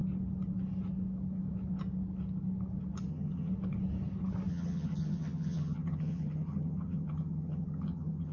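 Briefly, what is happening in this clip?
A person chewing and biting into a soft flour-tortilla brisket burrito close to the microphone, with small wet mouth clicks, over a steady low hum.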